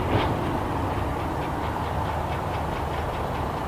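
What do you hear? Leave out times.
A jet aircraft passing.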